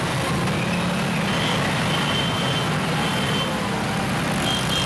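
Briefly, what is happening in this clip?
Many motorcycle and scooter engines running at low speed in a procession, with short horn toots several times and voices of the crowd shouting over them.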